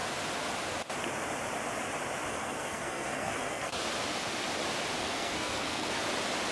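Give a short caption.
River water rushing and splashing over rocks in small cascades, a steady full rush.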